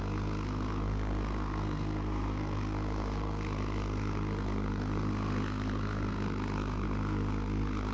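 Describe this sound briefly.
Reproduction Argus As 014 pulse jet engine of a V-1 flying bomb running steadily on a test stand. It is loud and even, one low pitch with many overtones and no change in speed.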